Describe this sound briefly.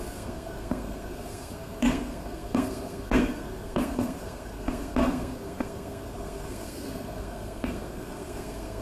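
Irregular sharp clicks and taps, about twenty in all, in loose clusters, over a faint steady hum, as the teacher works on the figure of the two planes.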